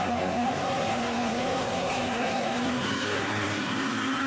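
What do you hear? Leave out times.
Mud truck engine held at high, steady revs as the truck plows through a mud hole.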